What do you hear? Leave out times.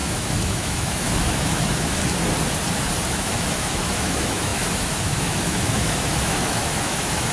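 Steady heavy rain falling in a thunderstorm.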